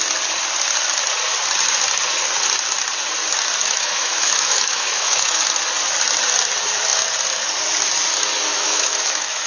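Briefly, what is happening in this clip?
N-gauge model electric trains running on track: a steady mechanical rattle and hiss of the small wheels on the rails, with a faint motor whine underneath.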